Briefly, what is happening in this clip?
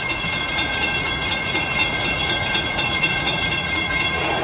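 Grade crossing bell ringing rapidly over the low rumble of an approaching diesel train.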